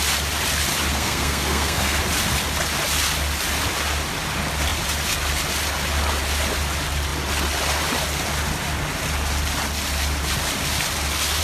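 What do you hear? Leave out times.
Water rushing and splashing past the bow of a Lagoon 450 catamaran under way, with steady wind buffeting the microphone.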